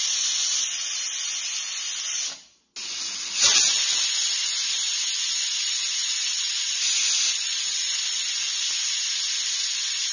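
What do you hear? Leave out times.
Steady hiss of steam venting from a stovetop pressure cooker's valve: the cooker has come up to pressure.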